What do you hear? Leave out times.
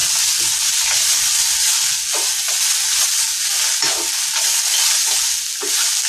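Grated coconut, dried red chillies and curry leaves frying in a nonstick pan while a spatula stirs them: a steady hiss of frying with irregular scrapes and pushes of the spatula through the mix.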